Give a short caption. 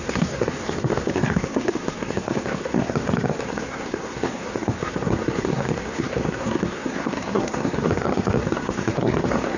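Heavy rain falling on foliage and wet ground: a steady hiss with many sharp taps of nearby drops.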